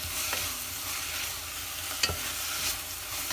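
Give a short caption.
Beef and green beans sizzling in a metal pot, stirred with a wooden spatula.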